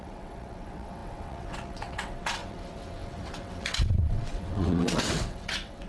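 Handling noise from a rifle sling and its attached pouch being worked by hand: a few light clicks, then heavy muffled thumps and rustling about three and a half to four and a half seconds in, over a faint steady hum.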